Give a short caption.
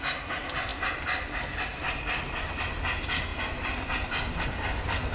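Model train running on the layout.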